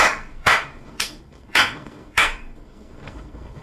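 Five sharp hand claps, about two a second, the third one lighter than the rest.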